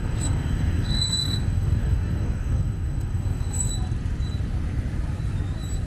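Busy city street traffic, with motorbikes and cars passing close by in a steady low rumble. Short, high chirps sound every second or so.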